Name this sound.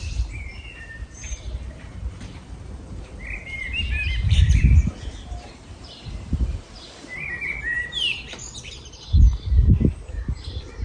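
songbird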